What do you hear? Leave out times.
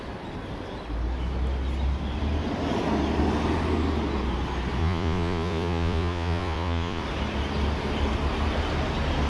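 City street ambience.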